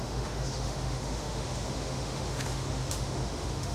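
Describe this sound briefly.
Highland cow browsing leaves from an overhanging branch: a few scattered rustles and small snaps of twigs and leaves over a steady low hum.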